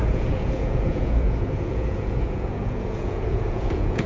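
Steady low rumble of a moving passenger rail car, heard from inside the carriage as it runs along an elevated track.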